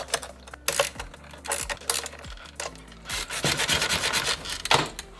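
Hand-fitting of a metal mounting plate with wire-rope suspension onto an RC car chassis: a series of small clicks and knocks as the plate meets the bolts. A stretch of scraping and rubbing follows, then a sharper knock near the end as it is pressed into place.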